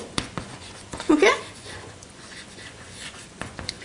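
Chalk writing on a chalkboard: a string of short taps and scratches as letters are written.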